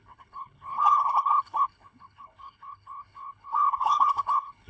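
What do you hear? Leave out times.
Zebra dove (perkutut) cooing.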